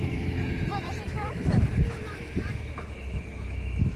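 Wind rumbling on the microphone outdoors, with a few heavier buffets just before two seconds in, and faint distant voices.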